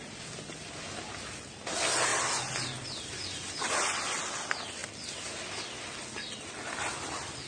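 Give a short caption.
Hands squelching and kneading a wet red dirt paste in a plastic basin, in uneven strokes.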